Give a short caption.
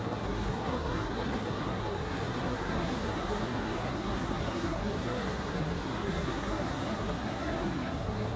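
Steady rush of tyre and wind noise from a car driving along a worn asphalt road.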